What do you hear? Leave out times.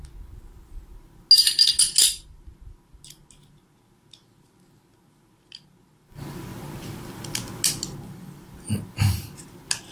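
Glock 26 pistol parts being handled and reassembled: scattered clicks and clacks of the steel slide and barrel against the polymer frame.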